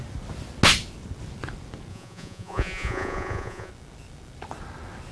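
One sharp hand clap about half a second in, followed a couple of seconds later by a softer rustle lasting about a second.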